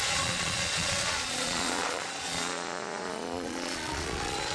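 Radio-controlled stunt helicopter taking off and climbing fast. Its motor and rotor whine shifts in pitch about halfway through, over the steady rush of the blades.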